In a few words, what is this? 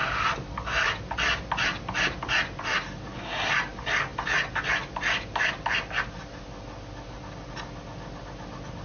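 sandpaper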